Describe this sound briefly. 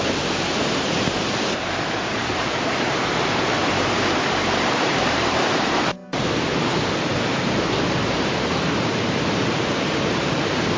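Mountain river rushing over rocks and a waterfall, a loud, steady wash of water noise.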